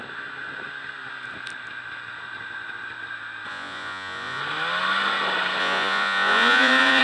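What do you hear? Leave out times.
Snowmobile engine heard from the rider's seat, running at a steady pitch.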